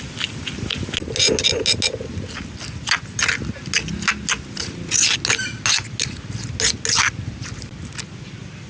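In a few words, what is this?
spoon and mortar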